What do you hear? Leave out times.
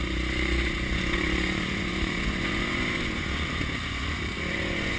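Dirt bike engine running under throttle, its pitch rising and falling as the rider accelerates and eases off.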